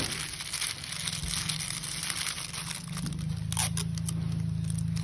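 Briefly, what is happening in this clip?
Clear plastic shrink bag crinkling and rustling as hands fold and press it around a dog chew bone.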